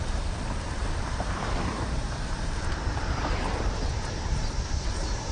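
Wind rushing over the camera microphone and tyre noise as a bicycle descends at about 27 mph: a steady rush with a heavy low rumble, swelling a little around the middle.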